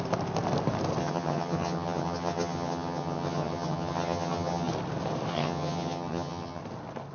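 Citroën C4 Picasso driving slowly away over gravel: the tyres crunch on the loose stones over the steady low hum of the engine, fading toward the end.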